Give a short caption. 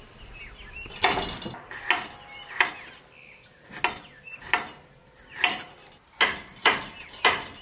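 Kitchen knife chopping fresh turmeric root on a wooden cutting board.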